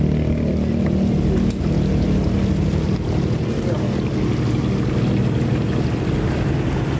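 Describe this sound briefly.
An engine running steadily at idle, an even low hum throughout.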